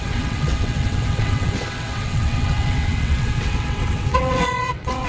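A Jeep CJ-7's 350 cubic-inch V8 with a MotherThumper cam running at idle with a low rumble. Its horn sounds two short beeps near the end.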